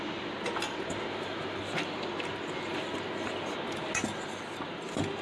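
A metal spoon clinking against a stainless steel bowl a few separate times while dough is mixed, over a steady background hiss.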